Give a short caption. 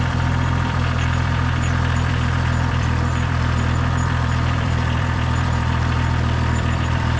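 Farm tractor engine running steadily as the tractor drives along.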